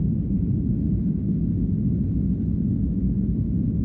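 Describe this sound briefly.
Steady low rumble inside the cabin of a flydubai Boeing 737 taxiing on the ground, its jet engines running at taxi power.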